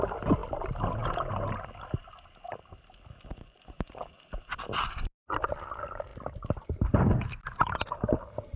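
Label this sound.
water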